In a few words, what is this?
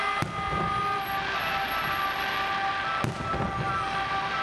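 fireworks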